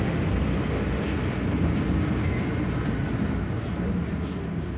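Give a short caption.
Inside a 1993 Sanos S215 city bus under way: its MAN D2866UH six-cylinder diesel and ZF Ecomat 4HP500 automatic gearbox running with a steady low rumble.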